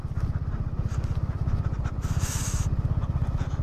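Motorcycle engine running as the bike rides over a rough, stony gravel road, with a steady, even low pulsing from the engine. A short hiss comes in about two seconds in.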